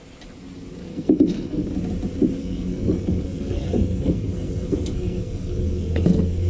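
Irregular metallic knocks and clunks starting about a second in, as a screwdriver is levered against a Perodua Viva's front lower ball joint and the bare hub is rocked by hand, over a steady low hum.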